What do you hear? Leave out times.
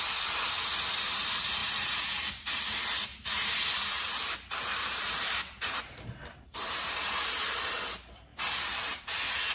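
A cheap pen-style airbrush spraying thinned paint in many short on-off bursts, the air hiss starting and stopping each time the trigger is pressed and released, for light strokes of paint.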